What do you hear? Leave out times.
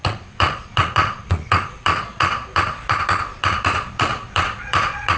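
Steel meat cleaver chopping cooked meat on a thick wooden chopping block.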